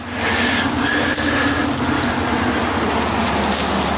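A steady low background hum with a few sharp clicks and taps.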